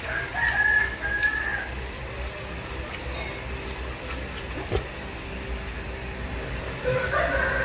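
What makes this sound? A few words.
rooster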